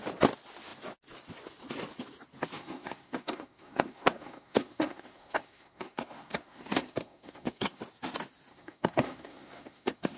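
Large broad leaves rustling and crackling as their stalks are gripped and cut with a knife, an irregular run of sharp snaps and crinkles several times a second.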